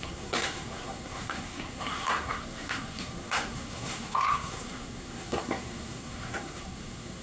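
Handling of embroidery floss and its storage bins and bobbins: scattered light clicks and taps, about one every second or two, with a short squeak about four seconds in.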